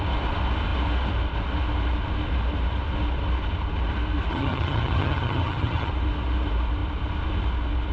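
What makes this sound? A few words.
motorcycle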